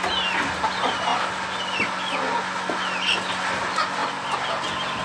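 Domestic chickens clucking, with many short, high chirps scattered throughout, over a low steady hum.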